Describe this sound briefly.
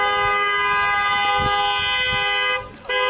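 A two-tone electric horn blaring in long, steady blasts.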